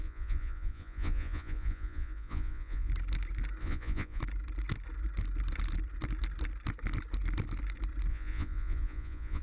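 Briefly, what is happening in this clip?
Mountain bike rolling over a rocky dirt singletrack, heard through a camera mounted on the bike: a loud, steady low rumble with constant rattling and knocking as the bike jolts over stones.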